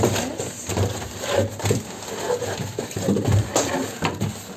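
Clear plastic dress cover rustling and crinkling as it is handled, with irregular soft knocks and thumps.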